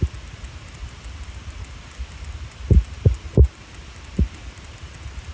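Five dull low thumps, spaced unevenly, the loudest about three seconds in, over a faint low hum.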